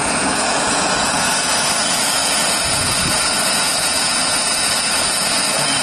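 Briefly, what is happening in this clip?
Brazing torch flame burning with a steady rushing hiss while a liquid line filter drier is brazed into the refrigerant line.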